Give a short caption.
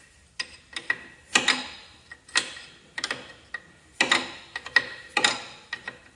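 Hand wrench clicking and clinking on a hydraulic line fitting at the control valve as the fitting is worked tight.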